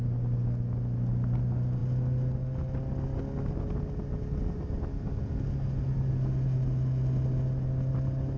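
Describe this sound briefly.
1976 Lancia Scorpion's mid-mounted twin-cam four-cylinder engine, fitted with a hot exhaust cam, running hard at high revs on track, heard from inside the open-roofed cabin.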